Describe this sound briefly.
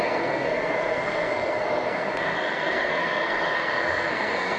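1/14-scale radio-controlled model trucks running.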